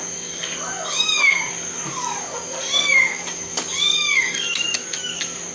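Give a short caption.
A domestic cat meowing.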